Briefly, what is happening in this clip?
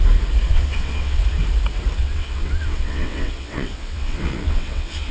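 Wind buffeting the microphone of a skier's action camera during a run down a groomed slope: a steady low rumble, with the skis scraping over packed snow.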